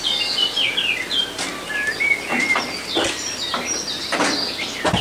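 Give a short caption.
Several songbirds singing and chirping, with a few sharp clicks and knocks in between.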